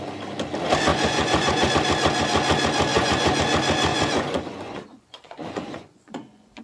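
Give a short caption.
A Toyota electric sewing machine top-stitching a jersey strap.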